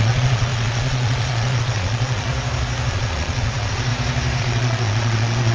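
Lasko 1885 18-inch Cyclone pedestal fan running: a steady low motor hum under an even rush of air as the head turns.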